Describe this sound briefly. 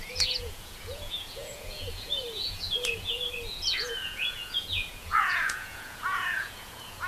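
Wild birds singing, with many high chirps and trills from several birds.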